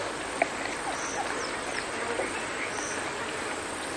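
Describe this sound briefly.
Steady marsh wildlife ambience, an even hiss-like chorus.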